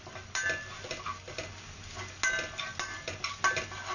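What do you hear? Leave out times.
Sliced onions, garlic, ginger and curry leaves sizzling in hot oil in a stainless-steel kadai, being sautéed until they brown, while a metal spoon stirs them, clinking and scraping against the pan.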